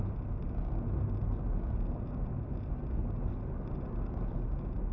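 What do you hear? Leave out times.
A car driving steadily on a paved road, heard from inside the cabin: a low, even rumble of tyres and engine.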